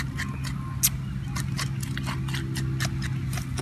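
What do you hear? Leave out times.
A spoon stirring and scraping a chili mixture in a hard shell bowl: scattered light clicks and scrapes.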